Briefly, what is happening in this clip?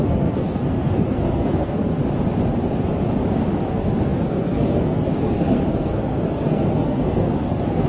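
Steady road and wind noise of a car driving, a constant rush of tyres and air with no distinct events.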